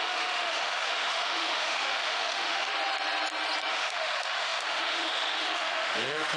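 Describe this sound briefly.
Arena crowd noise during live college basketball play: a steady din of the crowd, with short sneaker squeaks on the hardwood and scattered sharp knocks of the ball.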